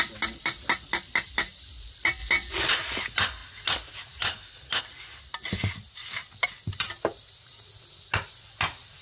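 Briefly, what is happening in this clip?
Steel bricklaying trowel tapping and knocking hollow clay bricks to bed them into wet mortar, in quick runs of sharp clicks with pauses between. Crickets chirr steadily behind.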